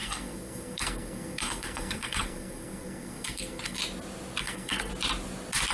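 Keystrokes on a computer keyboard, typed in short irregular bursts of a few keys at a time as a short name is keyed in.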